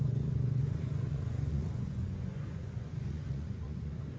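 Engine of a motor vehicle running nearby, a steady low hum that is loudest in the first second or two and then slowly fades as it passes.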